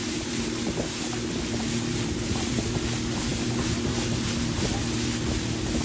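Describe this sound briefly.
Motorboat engine running at speed, with water rushing past the hull and wind buffeting the microphone.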